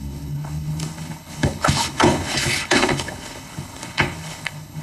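Paper pages of a hardback photo book riffled quickly by hand, a rustle of pages with a few sharp snaps and taps, the loudest two in the middle.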